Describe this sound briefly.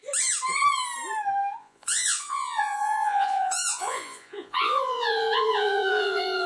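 Puppy howling: a run of about eight high-pitched howls with short breaks between them, most falling in pitch, the last one the longest.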